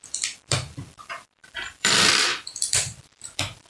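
Plastic K'nex rods and connectors clicking and clattering as they are handled and snapped together, with a louder clatter about halfway through.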